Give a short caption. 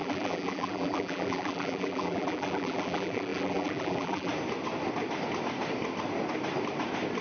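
Vande Bharat Express electric multiple-unit train running through a station at speed, passing right by the platform. A loud, steady rush of wheels on rail comes in suddenly as the front reaches the platform and holds without letting up while the coaches stream past.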